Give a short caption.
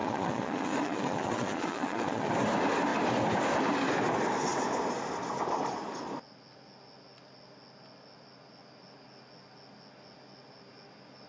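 Frecciargento high-speed train approaching with a rising rumble.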